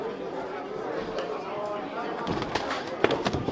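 Boxing gloves landing in an exchange of punches: a quick run of sharp slaps, thickest in the second half, over background crowd chatter.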